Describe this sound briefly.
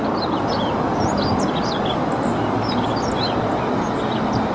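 Small birds giving many short, high chirps and calls, scattered and overlapping, over a steady low outdoor rumble.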